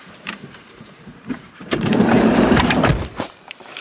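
Camera handling and fabric rustling: a few light knocks, then a loud rumbling rustle about two seconds in that lasts about a second and a half.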